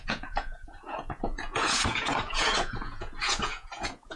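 Trading cards and pack wrappers being handled: a quick run of crisp clicks, slides and rustles, with a longer rustle about two seconds in.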